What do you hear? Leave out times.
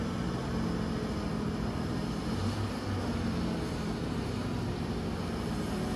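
Terex RH170 front shovel mining excavator working, its engines running in a steady low drone that swells and eases as the shovel digs and swings.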